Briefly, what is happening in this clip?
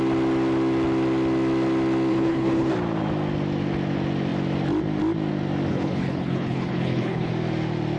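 Fuel-injected GY6 171cc scooter engine in a Honda Ruckus under full throttle.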